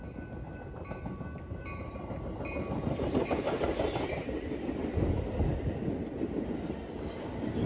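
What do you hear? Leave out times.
Train at close range.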